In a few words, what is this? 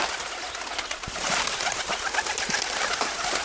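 pigeon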